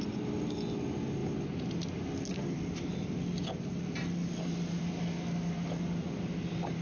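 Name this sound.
motor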